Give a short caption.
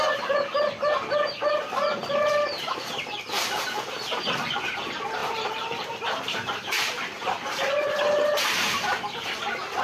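A flock of native chickens clucking continuously, with several runs of quick repeated hen calls.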